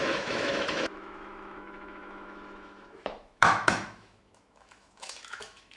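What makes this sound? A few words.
kitchen appliance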